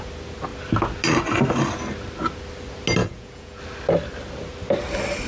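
A metal measuring cup knocking and clinking against a glass jar and a plastic food processor bowl while flour is scooped and tipped in: about seven separate sharp clinks spread irregularly, with a faint steady hum underneath.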